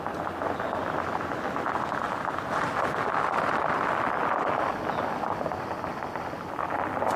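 Gravel crunching and popping under a pickup truck's tyres as it rolls slowly along a gravel driveway, loudest around the middle.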